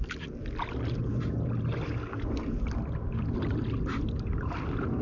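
Kayak paddling on calm water: the paddle blades dipping and dripping in small irregular splashes and trickles, over a steady low rumble.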